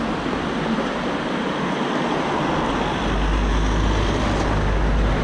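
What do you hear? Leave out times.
Wind buffeting the microphone, with road and traffic noise, as a small electric scooter rides along a city street.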